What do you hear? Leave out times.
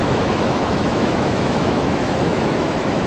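Rushing ocean surf: a steady wash of waves that slowly swells and eases, standing in for the sound of flood water.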